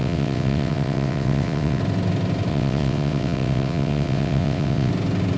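A steady, low mechanical hum from a running motor, unchanging in pitch and level.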